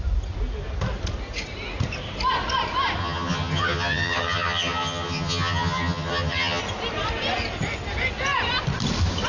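Volleyball being struck during an indoor rally, a few sharp hits, the clearest about two seconds in and near the end, with players calling out faintly in the arena.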